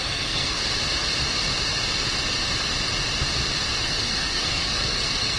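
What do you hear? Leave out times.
Waterfalls rushing steadily, an even hiss of falling water.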